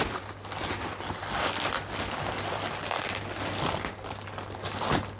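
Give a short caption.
Thin plastic courier mailer bag crinkling and tearing as it is pulled open by hand, in irregular bursts of rustling and ripping.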